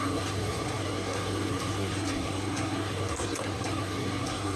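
Fisher MT-728 linear-tracking turntable with a record spinning on its platter: a steady low hum with faint regular ticking. Two sharp clicks a fraction of a second apart come a little past halfway.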